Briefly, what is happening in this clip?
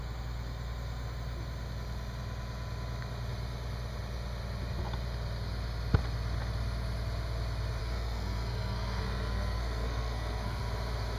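Mobile crane's diesel engine running steadily under load as it swings a slung module.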